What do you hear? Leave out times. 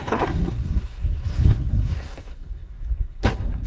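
Plastic garbage bags rustling and crinkling as they are pulled about, with irregular clinks and knocks of glass bottles and aluminium cans against each other.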